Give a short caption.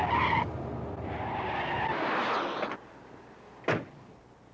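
A car drives up and brakes to a stop, with tyres skidding on the road surface and engine noise fading out.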